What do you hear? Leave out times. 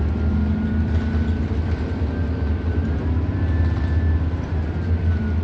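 Interior of a 2013 New Flyer XDE40 diesel-electric hybrid bus (Cummins ISL9 engine, Allison EP40 hybrid drive) under way: a steady low drivetrain and road rumble.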